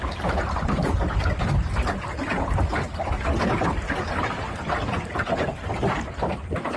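Water splashing and gurgling along the lapstrake clinker hull of a 16-foot catboat under sail, in short irregular splashes, with a low rumble of wind on the microphone that drops away near the end.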